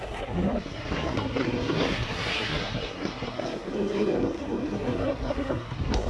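Snowboard sliding and carving over packed and powder snow, its edge hissing and scraping, mixed with wind rushing over the camera microphone from the ride's speed.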